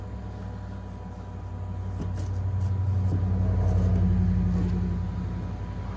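A low rumble with a steady hum swells over a few seconds, peaks around the middle and fades again. Faint scrapes and taps come from a knife blade working along the glued seam of a cardboard box.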